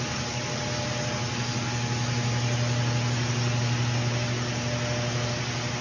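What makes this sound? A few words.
machinery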